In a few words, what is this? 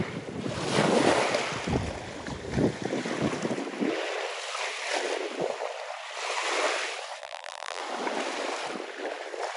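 lake waves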